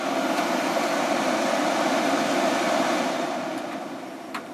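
Desktop PC's cooling fans spinning up at power-on: a steady rush of air that swells for a couple of seconds, then slows and quietens from about three seconds in, with a small click near the end. It is the Fujitsu Siemens Esprimo P2540 starting up on its power supply after the bad capacitor was replaced.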